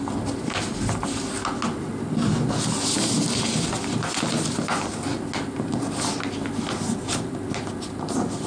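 Sheet of 80 g/m² office paper being folded and creased by hand on a wooden tabletop: faint scattered crinkles and taps, with a brief rustling swish about two and a half to three and a half seconds in.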